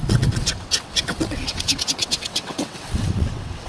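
Vocal beatboxing: a quick run of sharp, hissing mouth clicks, about six a second, that stops about three seconds in.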